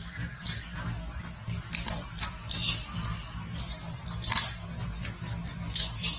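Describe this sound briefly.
Dry leaf crackling and crinkling in irregular little clicks as a baby macaque handles and mouths it.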